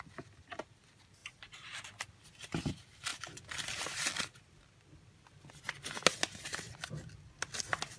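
Kraft-paper packet being handled and opened, its ribbon tie pulled loose: irregular rustling and crinkling of paper with scattered light clicks and taps.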